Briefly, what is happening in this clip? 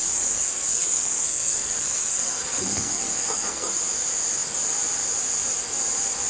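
A steady, high-pitched insect chorus drones without a break. Scattered light clicks and scrapes come from a machete blade peeling taro.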